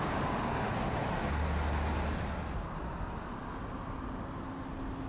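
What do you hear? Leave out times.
Heavy diesel logging trucks driving past on the road, with other traffic.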